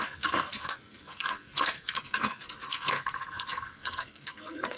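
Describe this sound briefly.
Cloth rubbing and scrubbing against the plastic inside of an opened cassette radio, a scratchy rustle broken by small clicks and knocks of the casing.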